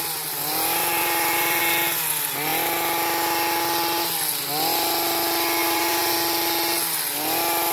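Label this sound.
tea harvester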